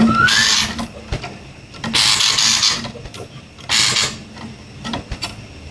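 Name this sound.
common iora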